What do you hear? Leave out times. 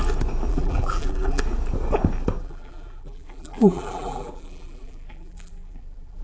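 Close-miked chewing of a mouthful of spiced rice eaten by hand, with wet smacking and small crunches.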